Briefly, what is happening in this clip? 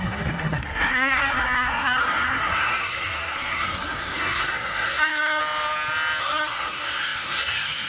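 Snowmobile engines revving hard as racing sleds launch up the hill.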